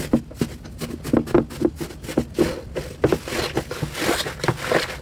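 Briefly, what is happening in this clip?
Slime being squeezed, pressed and kneaded by hand, giving dense crackling and popping clicks as air pockets and foam beads burst.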